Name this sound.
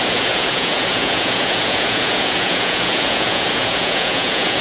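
noise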